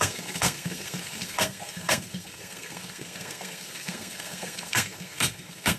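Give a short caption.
Steady running water, over which come sharp knocks: a group of four.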